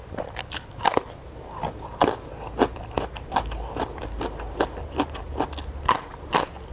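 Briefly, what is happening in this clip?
A person chewing and biting food close to the microphone, with many sharp crisp crunches and clicks.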